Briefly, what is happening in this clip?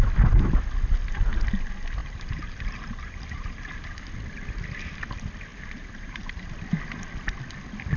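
Muffled water sloshing and rumbling against a camera filming just under the sea surface, swelling and easing.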